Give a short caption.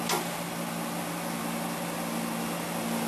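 A steady low machine hum made of a few close low tones.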